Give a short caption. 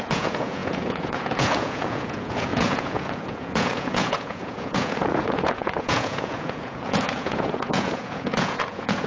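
Daytime fireworks barrage, a 'diana'.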